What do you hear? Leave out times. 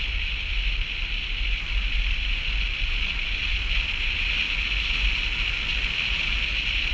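Steady rush of wind over a car-roof-mounted camera's microphone as the car drives, with a low rumble of the car's tyres on the snow-packed road underneath.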